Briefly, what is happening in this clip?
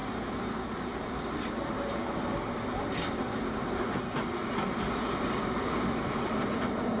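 Osaka Metro 21 series subway train running, heard from inside the car.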